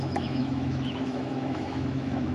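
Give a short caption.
Small boat's outboard motor running steadily at slow trolling speed, a low even hum, with a few faint clicks and taps over it.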